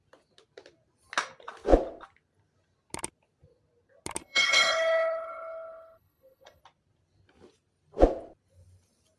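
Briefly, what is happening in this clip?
Small plastic toy kitchen pieces handled and set down on a hard tabletop: a scatter of sharp clicks and knocks with some rustling.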